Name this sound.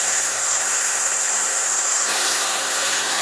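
circular saw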